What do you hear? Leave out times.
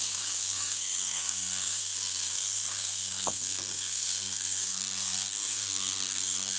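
Ferrex 40-volt cordless angle grinder running under load, its disc grinding down the surface of old wood with a steady high-pitched rasp over a low motor hum.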